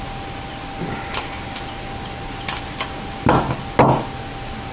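Handling noise from fingers working the wire ends of a Cat5e cable: a few faint ticks, then two sharp clicks about half a second apart.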